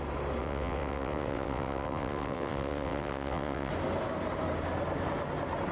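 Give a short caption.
Diesel engines of a tipping dump truck and a crawler bulldozer running together under load. It is a steady, loud mechanical rumble whose pitch wavers slightly.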